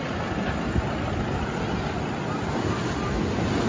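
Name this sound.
wind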